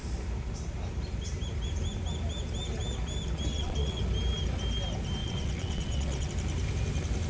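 Vehicle engine idling with a low, steady rumble. From about one and a half seconds in, a bird calls a long run of short, high notes that slow and drop slightly in pitch as they fade out.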